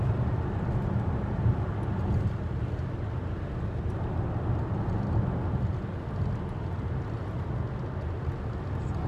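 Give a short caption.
Steady, low road noise inside the cabin of a car driving at speed: tyre and engine rumble with no change for the whole stretch.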